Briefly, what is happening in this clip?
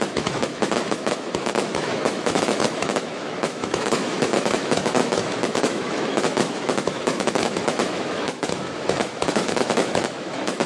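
Fireworks going off in a dense, unbroken barrage of crackling reports, many overlapping with no pause.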